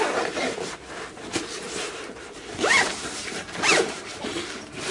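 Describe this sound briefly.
Zippers on a nylon camera backpack being pulled open in a series of short and longer zips, mixed with fabric rustling and clicks as the padded camera insert and its dividers are handled.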